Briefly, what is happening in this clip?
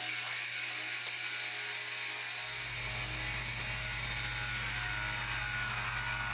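Three-phase electric motor of a Real Steel board edger humming steadily.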